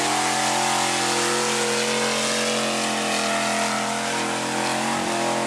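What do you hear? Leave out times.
Lifted Chevrolet pickup's engine running hard at high revs while its mud tyres churn through deep mud.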